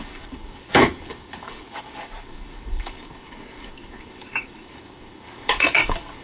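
Aluminum bait mold halves knocking and clanking as the freshly poured mold is opened: one sharp knock about half a second in, a light metallic tink near the middle, and a quick cluster of clanks near the end as a half is set down on the bench.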